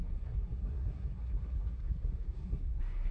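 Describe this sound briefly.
Deep, steady rumble of a car ferry's engines and hull, heard inside a passenger cabin while the ship rocks in a rough sea.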